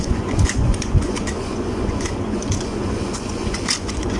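Scattered light clicks and knocks of a Sixshot Transformers figure's plastic parts being handled and shifted through its transformation. The clicks cluster in the first second and again near the end.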